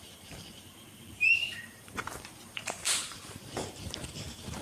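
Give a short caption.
Whiteboard marker squeaking in two short, high chirps as it is drawn across the board, with faint scratchy marker strokes and two sharp taps later on.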